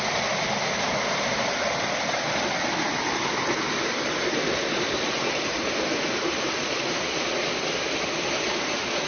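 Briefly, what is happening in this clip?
Small rocky waterfall: a steady rush of water splashing down over the rocks.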